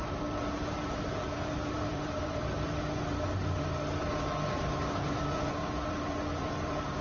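Steady machinery drone of a mechanical plant room, with a constant low hum and a faint higher whine.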